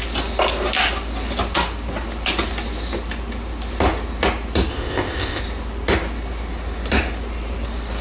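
Fingernails picking and scratching at packing tape on a cardboard box: about ten irregular sharp clicks and taps, the loudest just after the start and again about halfway through.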